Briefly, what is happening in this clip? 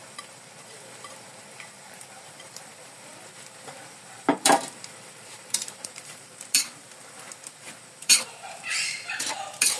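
A metal spatula stirring and tossing noodles and shredded cabbage in a metal wok, scraping and clanking against the pan.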